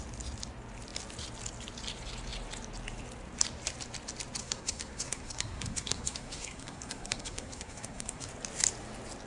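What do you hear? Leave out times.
Gloved fingers kneading and wrapping soft wagashi dough around a filling: faint sticky squishes and small clicks of rubber gloves on the paste.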